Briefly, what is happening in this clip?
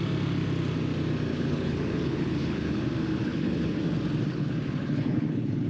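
Ducati Streetfighter V2's 955 cc twin-cylinder engine running at low revs, heard from the bike itself.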